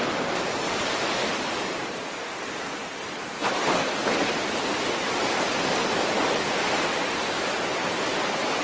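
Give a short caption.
Ocean surf: a steady wash of breaking waves and whitewater, swelling louder as waves crash.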